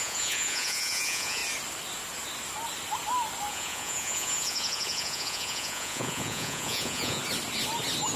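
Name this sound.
bird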